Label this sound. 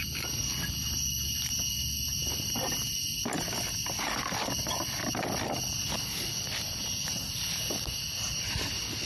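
animal call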